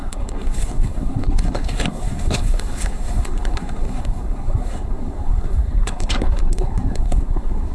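Wind rumbling on the microphone, with scattered clicks, taps and scrapes from a plastic Academy Kahr TP45 airsoft pistol being handled against its cardboard box.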